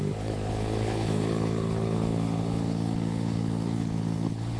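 Honda Grom's single-cylinder engine running loud through an aftermarket exhaust with its removable baffle taken out, pulling along at road speed. The engine note breaks and shifts pitch twice within the first second and a half, then holds steady.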